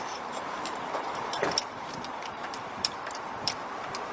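Scattered light metallic clicks and clinks, irregular and of varying strength, over a steady background hiss.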